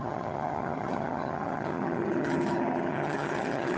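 Fairchild Republic A-10C Thunderbolt II jet flying low straight toward the listener. The noise of its two TF34 turbofan engines grows steadily louder and brighter as it closes in.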